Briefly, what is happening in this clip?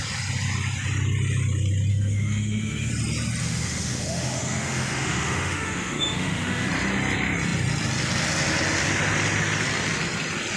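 Road traffic on a wet road: cars and motorbikes passing, their tyres hissing through the water.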